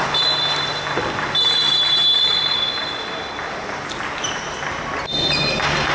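Referee's whistle blown in several long, shrill blasts over the noise of a futsal hall.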